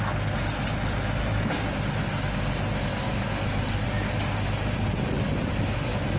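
Crane's engine running steadily with a low drone as it hoists a wooden boat in slings.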